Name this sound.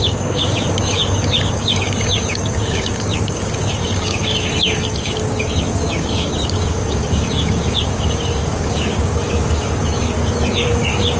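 chick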